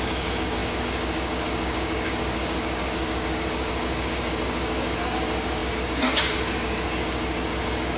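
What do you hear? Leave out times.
H100 diesel-electric railcars idling close by with a steady engine drone while two cars are coupled.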